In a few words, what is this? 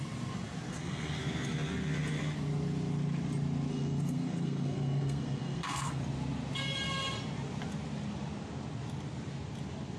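motorcycle engine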